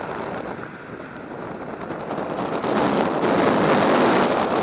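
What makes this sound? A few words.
wind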